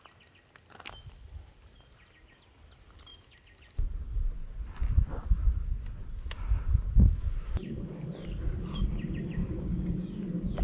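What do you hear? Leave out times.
Rod handling and wind rumble on a body-worn camera's microphone while a hooked fish is played on a pole rod from the bank.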